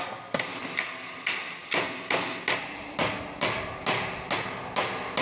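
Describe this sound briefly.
Hammer driving fence staples into a post to fix wire fencing.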